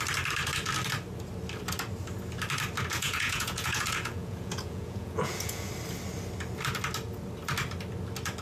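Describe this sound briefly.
Typing on a computer keyboard.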